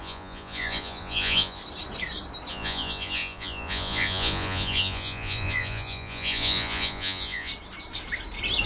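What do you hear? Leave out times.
Caged finches, siskins among them, chirping and twittering over one another: a continual run of short, high calls and trills with no break.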